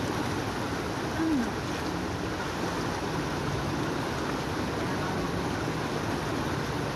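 Fast, muddy stream water rushing around the waders' legs, a steady even wash of noise. A brief falling sound stands out about one and a half seconds in.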